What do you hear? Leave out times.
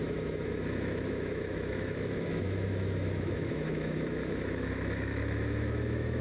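Motorcycle engine running at road speed, its note rising and falling and shifting in steps as the throttle and gears change.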